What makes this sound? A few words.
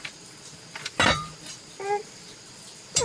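hammer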